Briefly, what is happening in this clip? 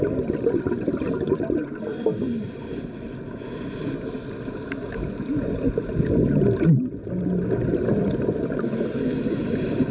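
Scuba divers' breathing heard underwater: a continuous rumbling gurgle of exhaled bubbles from the regulators.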